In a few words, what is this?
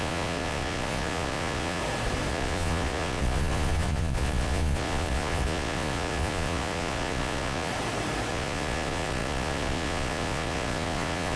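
room tone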